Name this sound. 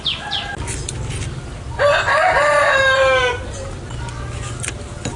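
rooster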